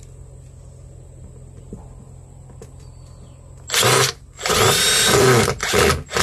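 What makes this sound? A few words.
impact driver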